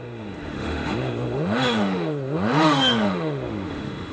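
An engine being revved twice. The pitch climbs to a peak just under two seconds in, drops, then climbs to a second, louder peak about three seconds in before falling away slowly.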